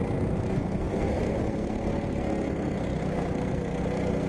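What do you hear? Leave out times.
Go-kart engine running under load as the kart drives.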